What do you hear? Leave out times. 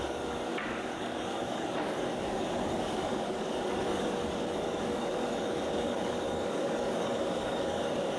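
Monarch 46-inch engine lathe running under power, its 30-horsepower main motor and geared headstock giving a loud, steady mechanical running noise.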